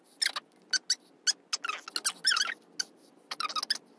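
Small plastic light pen squeaking as its tip is pressed and dragged across glow-in-the-dark paper. The squeaks come in short, irregular bursts that waver in pitch as the drawing strokes go.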